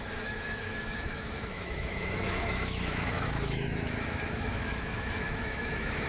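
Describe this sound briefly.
Motorcycle and auto-rickshaw traffic running through a flooded street: a steady, loud rumble of small engines.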